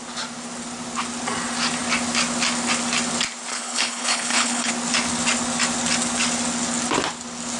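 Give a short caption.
Diced ham frying in a stainless-steel skillet on a gas burner.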